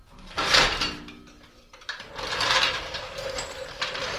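Hydraulic floor jack being worked by its long handle under the car, giving mechanical rattles in three bursts with a brief squeak between the first two.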